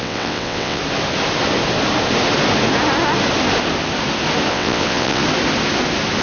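A nearby waterfall rushing, a loud, steady wash of falling water.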